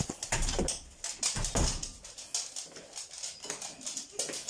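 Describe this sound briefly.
Dogs' claws clicking and tapping on a hard kitchen floor as they move about.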